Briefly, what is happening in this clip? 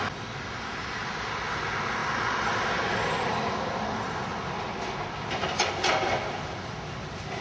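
Hydraulic excavators demolishing a building: their diesel engines run steadily while rubble and timber clatter and scrape under the buckets, with several sharp crashes.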